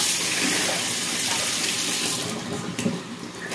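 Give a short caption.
Kitchen tap running, with hands being rinsed under it.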